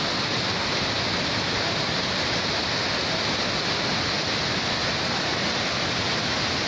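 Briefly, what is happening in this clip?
Multi-tiered waterfall cascading over terraced rock, a steady, unbroken rush of falling water.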